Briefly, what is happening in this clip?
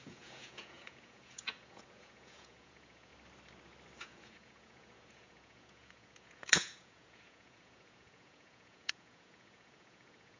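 Mostly quiet glove-and-part handling with a few isolated clicks.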